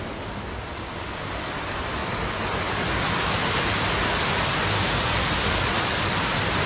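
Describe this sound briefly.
Stream water pouring over a small stone weir.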